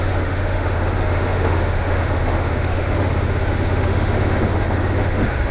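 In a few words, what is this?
motorcycle engine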